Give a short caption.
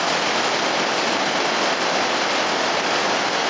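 Floodwater rushing steadily through breaches in an earthen road embankment, churning into whitewater as it pours across where the road has washed out.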